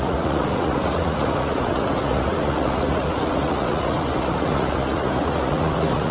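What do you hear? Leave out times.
Shallow river water rushing and lapping over rocks along the bank: a steady, even wash.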